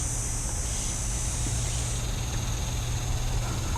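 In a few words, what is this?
insects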